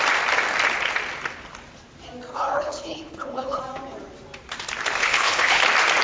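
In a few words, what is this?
applause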